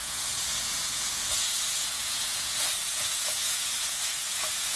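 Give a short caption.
Minced garlic frying in oil in a nonstick pan.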